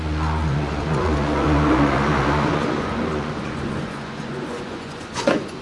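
A motor vehicle's engine runs with a steady low hum, its noise swelling to its loudest about two seconds in and then fading away. A sharp knock comes near the end.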